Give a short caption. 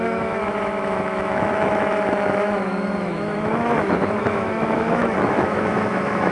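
DJI Phantom quadcopter's propellers humming in flight, several tones at once whose pitch wavers up and down as it manoeuvres.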